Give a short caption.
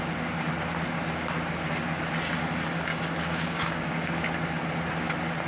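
Paper dollar bills rustling, with a few sharp clicks as they are handled and tucked into a cash binder's pocket, over a steady low hum.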